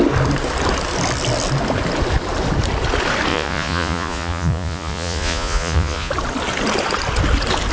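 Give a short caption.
Sea washing against a rocky shore, with wind rumbling on the microphone.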